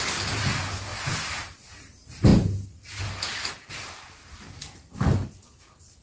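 A scraping, rustling noise about two seconds long, then two dull thumps about three seconds apart, with more scraping after the first.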